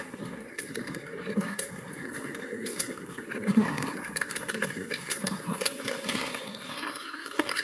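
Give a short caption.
Water swirling and churning in a motorized whirlpool 'tornado' toy, a steady rushing sound with many sharp clicks scattered through it.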